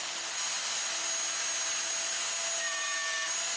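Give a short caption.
Festool plunge router running at full speed with a steady high whine, its long half-inch straight bit plunging into a maple mallet head.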